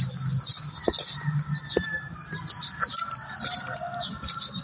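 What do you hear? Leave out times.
Clothes being washed by hand in plastic basins: water sloshing and splashing as the wet cloth is lifted and wrung, with a tap running into a bucket. Chickens cluck in the background, and a steady high-pitched tone runs underneath.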